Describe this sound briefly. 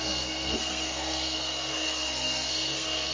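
Dual-action car polisher running continuously, its microfiber pad working compound over freshly sanded paint. It gives a steady whine whose pitch drops and comes back up several times.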